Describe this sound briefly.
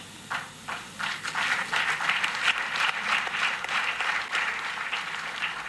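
Audience applauding.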